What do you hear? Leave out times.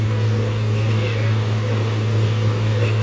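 Osprey chirping.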